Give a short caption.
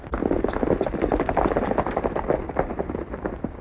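Horses galloping on a dirt track.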